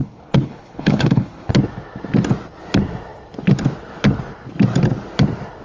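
Accelerator pedal of the carbureted Pontiac pumped repeatedly, about five times: each pump is a sharp click and then a duller clunk from the pedal and throttle linkage, roughly one pump every second and a bit. The pumping primes the cold engine with fuel because it has no choke.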